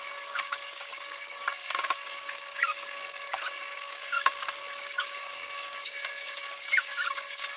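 Scattered light clicks, rattles and short squeaks from the metal frame of a folding camping chair being unfolded and set up, over a faint steady hum. The clicking and squeaking gets busier near the end.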